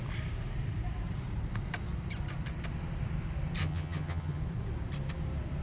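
Kitten grooming itself, its licking making scattered small clicks and ticks over a steady low rumble. The two sharpest clicks come a little over one and a half seconds in.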